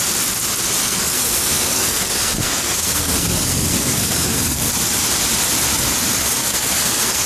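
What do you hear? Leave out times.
Heavy rain pouring down steadily in a thunderstorm.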